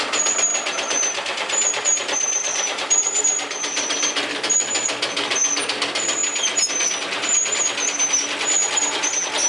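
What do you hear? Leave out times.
Pedal-powered scroll saw (a velosiped from about 1900) running, its reciprocating blade cutting a block of wood with a rapid, even rattle of strokes.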